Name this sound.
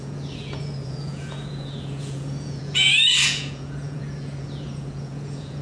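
golden oriole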